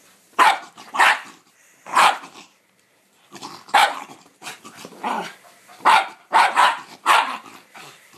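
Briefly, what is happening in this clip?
A Shiba Inu barking in short, sharp barks, often two in quick succession, about thirty in all, with some growling between them: excited, hyper barking.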